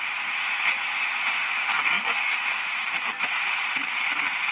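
Steady FM static hiss from a small portable multiband radio's speaker, its manual tuning wheel being turned between stations.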